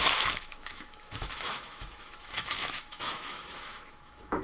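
Crinkling of a trading-card pack's foil wrapper being handled, loudest in the first half-second and again about two and a half seconds in.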